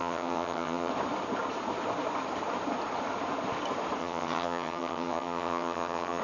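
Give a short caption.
Steady rushing of creek water, a constant loud wash of noise with no rhythm.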